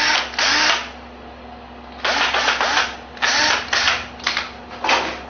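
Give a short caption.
Makita 10.8 V cordless driver-drill running off the trigger.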